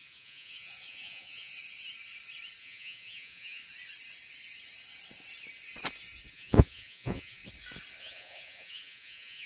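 Chorus of crickets and other insects: a steady high shrill hum with many quick chirps over it. Three sharp knocks come close together about six and a half seconds in, the middle one loudest.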